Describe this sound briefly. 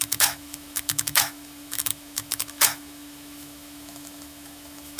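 Keys and add bar of a Friden STW10 mechanical calculator being pressed: quick clusters of sharp clicks with short pauses as a column of numbers is added.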